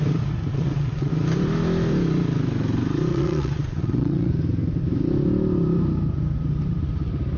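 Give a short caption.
Dirt bike engine running at low speed.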